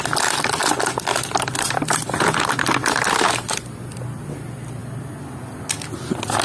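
Thin plastic toy packaging crinkling and rustling as hands pull a bag open: a dense run of crackles for about four seconds, then quieter, with a few more crinkles near the end.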